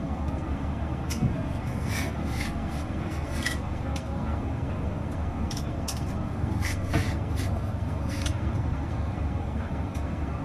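Kitchen prep: seaweed seasoning shaken from a shaker jar, then a metal hand peeler scraping thin strips off a cucumber on a wooden board in short strokes, over a steady low hum.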